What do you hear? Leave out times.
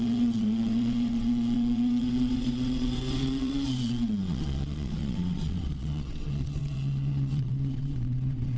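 Rookie Rod stock car's engine heard from inside the cockpit while racing on an oval.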